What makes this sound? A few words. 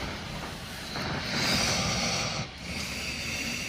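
marker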